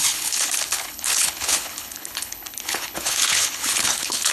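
Plastic packaging around a rolled diamond-painting canvas crinkling and rustling as it is handled and unwrapped, in an irregular run of small crackles.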